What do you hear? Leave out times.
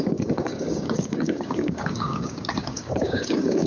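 Mountain bike riding down a rough dirt trail: tyres rolling and crunching over dirt, and the bike rattling with a steady stream of clicks and knocks over the bumps.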